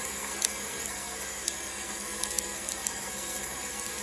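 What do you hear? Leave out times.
Pod coffee machine brewing, running with a steady hum while a stream of coffee pours into a mug.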